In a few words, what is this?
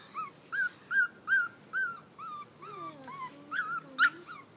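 puppy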